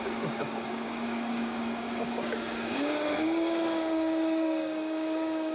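Countertop blender motor running loud and steady, blending coffee into a froth; its hum steps up in pitch about halfway through as the speed is turned up.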